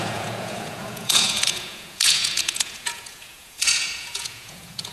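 Three sharp clinks, about a second in, two seconds in and near four seconds, each with a short ring and a few lighter ticks after it: metal communion vessels being handled on the altar.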